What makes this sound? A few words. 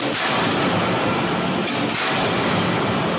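forging hammer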